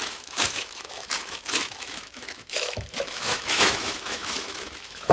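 Crinkling and rustling of a thin waxy self-sealing packaging bag as it is opened and handled, with a few sharper crackles along the way.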